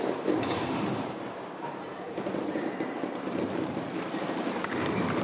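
Trials motorcycle engine running and revving as the bike comes down off a raised trailer platform and rides across the floor.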